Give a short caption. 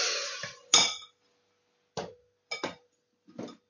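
Electric hand mixer running.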